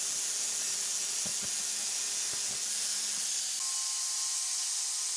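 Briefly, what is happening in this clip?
Bench grinder motor running with a steady hum while rusty steel pliers are pressed against its spinning wheel in repeated strokes, the scraping hiss dropping away briefly each time the pliers are lifted.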